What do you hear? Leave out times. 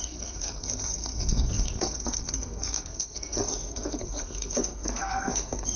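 Scissors cutting and packing tape tearing as a taped cardboard parcel is opened, with scratchy rustling and scraping of the cardboard.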